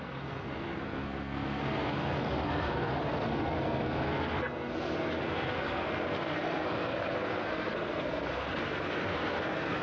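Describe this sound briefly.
City street traffic: running car engines with car horns tooting now and then.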